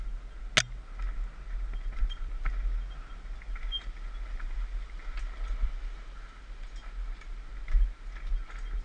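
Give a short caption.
Mountain bike riding down a rough trail.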